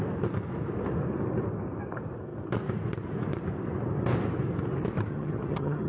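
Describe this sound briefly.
Aerial fireworks shells bursting in quick succession, a dense run of pops, booms and crackle.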